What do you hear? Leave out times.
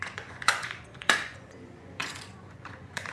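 Scattered clicks, taps and crinkling of small plastic pieces being handled: a Kinder Joy egg's plastic toy capsule being opened and its toy parts set down on a glass tabletop.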